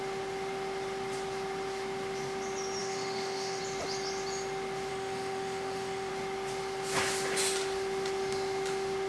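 Steady electrical hum at one fixed pitch with fainter higher overtones, over faint hiss. Two soft brief rustles come about seven seconds in.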